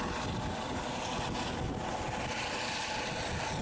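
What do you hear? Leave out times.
Eurocopter EC135 P2+ helicopter's rotor and twin turbines running loudly as it powers up on the helipad and lifts off.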